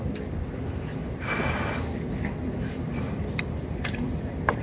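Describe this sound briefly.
Steady restaurant room hum with table handling sounds from a meal.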